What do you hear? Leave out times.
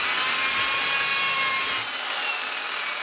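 Corded electric drill running into a plywood panel, its motor whine rising and falling as the trigger is worked.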